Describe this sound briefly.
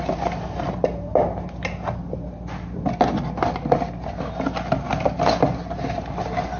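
Cardboard packaging being handled: scattered light taps, scrapes and rustles of card and paper as a box flap is opened and an inner box is slid out.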